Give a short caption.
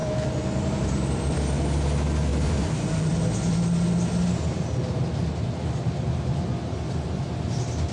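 Scania L94UB single-deck bus under way, its diesel engine running steadily with its pitch rising and falling as it drives.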